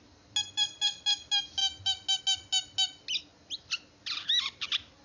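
Javan myna calling: one short call, then a quick run of about eleven identical ringing notes, roughly four a second, followed by several short gliding whistles.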